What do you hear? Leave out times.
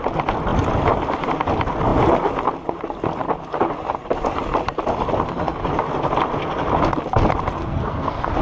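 Mountain bike rolling over a rocky dirt trail: tyres crunching on stones and gravel, the bike rattling and knocking over bumps, with wind buffeting the camera microphone.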